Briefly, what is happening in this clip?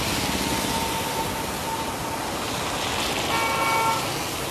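Road traffic passing on a wet road, a steady wash of tyre and engine noise.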